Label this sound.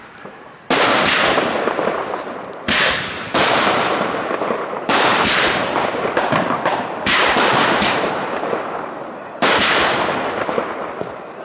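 fireworks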